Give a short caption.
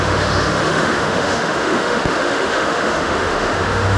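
Steady rush of river current.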